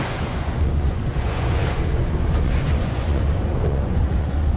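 Wind on the microphone over the rush of a sportfishing boat's churning wake, with a steady low rumble underneath.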